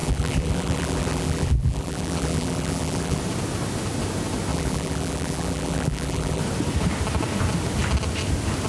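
Microphone handling noise: a loud, steady rumbling rustle with a brief cut-out about one and a half seconds in.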